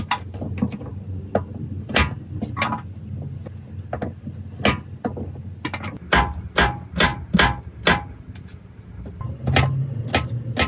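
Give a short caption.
Kitchen knife on a wooden cutting board chopping garlic and onion: scattered sharp knocks of the blade striking the board.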